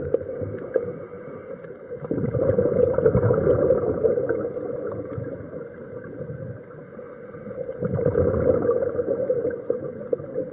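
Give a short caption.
A scuba diver breathing through a regulator, heard underwater.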